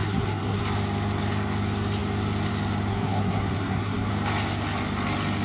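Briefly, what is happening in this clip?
Diesel-engined towable 6-inch woodchipper running steadily at working speed while branches are fed in and chipped, the engine's hum under a continuous grinding rush of chipping.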